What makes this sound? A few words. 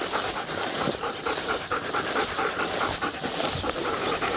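dog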